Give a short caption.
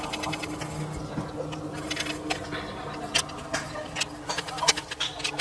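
Paintbrush scrubbing and tapping in a metal palette tin as gouache is mixed.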